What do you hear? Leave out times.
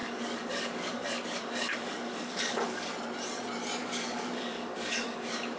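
Wire whisk stirring milk into a thick flour-and-cream roux in a skillet, the metal wires scraping and clicking against the pan in quick, repeated strokes, with a few sharper clicks.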